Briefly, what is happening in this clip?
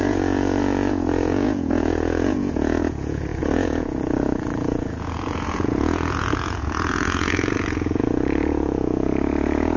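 Off-road vehicle's engine running loud and close.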